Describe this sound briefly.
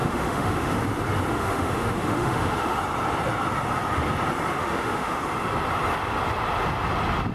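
Container freight train passing close at speed: wheels clattering and rumbling on the rails, with a steady high ringing tone in the wheel noise.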